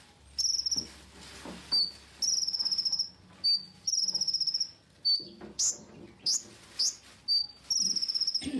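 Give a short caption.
Small songbird singing high and loud.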